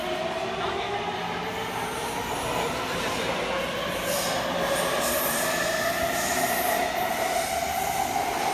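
Taipei Metro Bannan line train pulling out of the station. Its traction-motor whine rises steadily in pitch as it gathers speed, over a steady rumble of wheels on rail.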